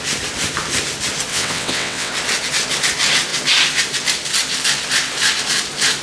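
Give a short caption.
A hand scrubbing shampoo lather into a dachshund's wet coat.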